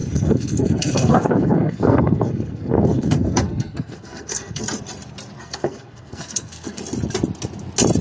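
Kitchen handling noise: utensils and dishes clinking, knocking and rubbing. The clatter is busy for the first three and a half seconds, then thins to scattered, quieter clicks.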